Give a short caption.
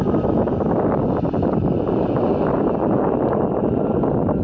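ATR 72-600's twin turboprops at takeoff power, with the steady buzz of the six-bladed propellers, during the takeoff roll.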